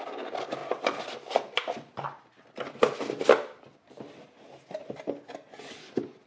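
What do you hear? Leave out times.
Cardboard boxes and packaging being handled.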